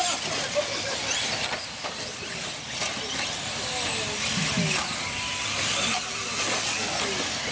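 Electric 4WD short-course RC trucks racing on dirt, their motors whining and rising and falling in pitch as they accelerate and brake, over a steady hiss of tyres and gravel.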